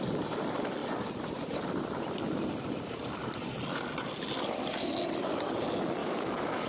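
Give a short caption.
Steady rushing noise of wind and ride noise from a camera on a moving bicycle.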